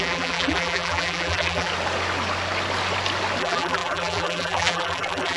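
Steady rush of flowing stream water, even and unbroken, with a low steady rumble underneath.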